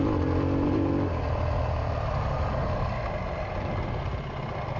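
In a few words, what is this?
motorcycle engine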